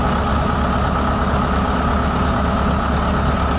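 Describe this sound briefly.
Small farm tractor's diesel engine idling steadily, with a constant high whine over the engine note.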